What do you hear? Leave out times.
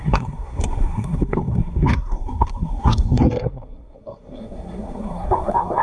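Muffled splashing and sloshing of river water heard through a camera held under the surface, with many sharp knocks and thumps from water and hands hitting the camera and a heavy low rumble. Later a short gurgling warble comes from air bubbles.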